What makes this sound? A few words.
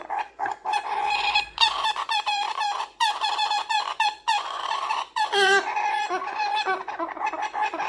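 galah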